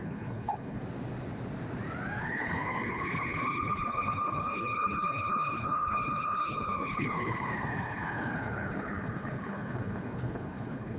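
Motor-driven warning siren winding up to a steady high wail, holding for about four seconds, then winding slowly down, over steady industrial background noise.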